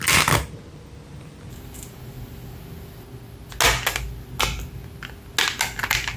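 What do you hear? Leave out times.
Small neodymium magnetic balls clicking and snapping against each other as a panel of them is pressed onto a magnet-ball sculpture, with a sheet of paper rustling against them. The clicks are sharp and irregular.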